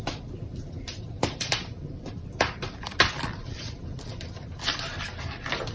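Paper handling: a letter being drawn out of an envelope in a picture book, heard as faint rustling with scattered light clicks and taps, busier in the second half.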